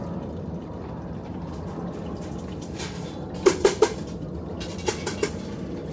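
Steady rushing of a portable glassblowing furnace's burner, with sharp ringing clinks of tools handled at the bench: three quick ones about halfway through, then three more a second later.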